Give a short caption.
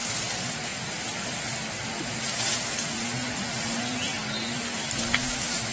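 Leaves, stems and grass rustling and snapping faintly as someone picks foliage and pushes through dense undergrowth, with a faint low wavering hum underneath.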